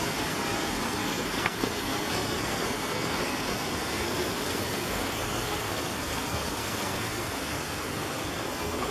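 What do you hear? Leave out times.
Small waterfall falling into a shallow rock pool: a steady, even rush of splashing water.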